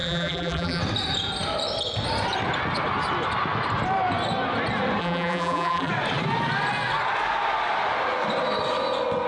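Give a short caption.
Live basketball game sound in a gym: a ball bouncing on the hardwood amid indistinct shouting voices, echoing in the large hall.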